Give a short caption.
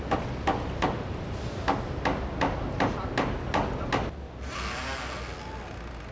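Hammer blows on the wooden frame of a small street shack.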